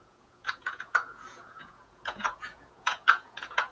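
Typing on a computer keyboard: faint keystrokes in three short runs of a few clicks each, with brief pauses between.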